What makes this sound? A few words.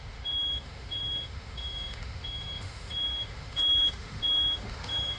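reversing alarm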